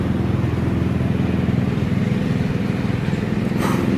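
Steady low motor hum, an engine running at constant speed, with a brief scratchy noise near the end.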